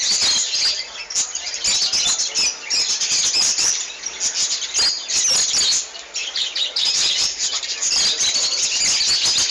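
A flock of budgerigars chattering in an aviary: a dense, continuous mass of high chirps and squeaky calls from many birds at once.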